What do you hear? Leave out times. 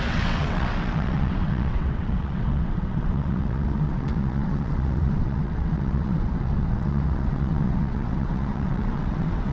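Riding noise of a gravel bicycle on Schwalbe G-One Bite 40 mm tyres: steady wind rumble on the camera and tyre noise, with a steady low hum.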